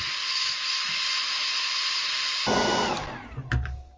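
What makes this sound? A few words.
hair dryer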